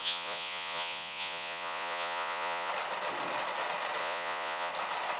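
Hot Wheels booster's motor-driven wheels spinning with a steady whir, with sharp clicks about a third of a second, just under a second and a half, and about two seconds in as cars are fed through and launched. The booster runs on a 3-volt, 300 mA adapter, which limits how quickly it can launch cars one after another.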